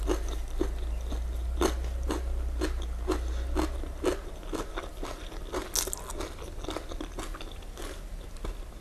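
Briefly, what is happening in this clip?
Close-miked chewing of a mouthful of homemade egg burger with lettuce.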